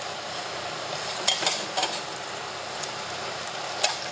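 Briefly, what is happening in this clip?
Tractor engine running steadily as a forwarder's hydraulic grapple crane loads logs.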